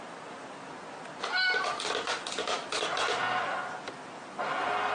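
A brief meow among a quick run of sharp clattering taps as a cat paws at a toy kitty coin bank, then about four and a half seconds in a steady whirring hum starts up suddenly.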